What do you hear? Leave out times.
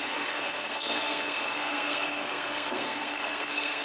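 Marchesini MA 50 automatic continuous-motion horizontal cartoner running.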